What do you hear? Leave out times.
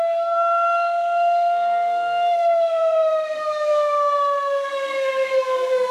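Federal Signal 2001-DC rotating electromechanical warning siren sounding the attack signal.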